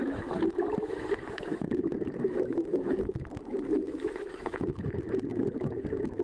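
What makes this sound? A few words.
water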